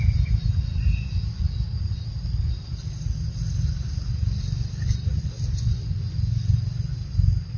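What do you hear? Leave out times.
Outdoor ambience: a steady high-pitched insect drone over a low rumble, with a few short faint chirps.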